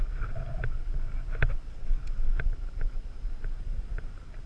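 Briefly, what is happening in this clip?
Wind buffeting the microphone of a helmet-mounted camera, with scattered sharp clicks and knocks of climbing gear, rope hardware and boots against rock as climbers move along a fixed rope.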